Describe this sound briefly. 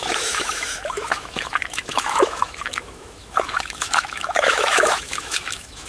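Water and wet mud splashing and sloshing under bare hands, with irregular squelches and slaps.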